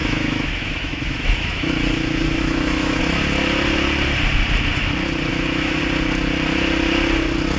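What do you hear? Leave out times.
Dirt bike engine under way.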